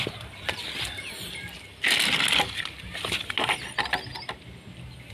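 Small plastic toy vehicles being picked up and set down on a wooden plank: scattered clicks and knocks, with one louder rattle lasting about half a second a little over one and a half seconds in.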